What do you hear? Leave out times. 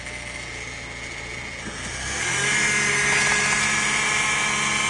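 2011 Toyota RAV4's 2.5-litre four-cylinder engine starts and runs at idle, its speed stepping up and down several times, to pump old transmission fluid out through a hose into a plastic tub as a stage of the fluid flush.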